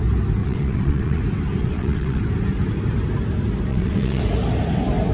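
Steady rumble of city street traffic, with a vehicle passing louder from about four seconds in.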